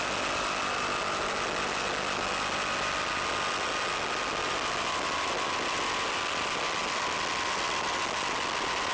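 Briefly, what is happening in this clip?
Onboard audio of an electric RC glider in flight: a steady motor-and-propeller whine that slowly drops in pitch, over a loud, constant rush of air.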